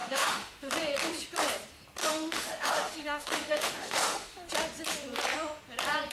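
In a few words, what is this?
hand clapping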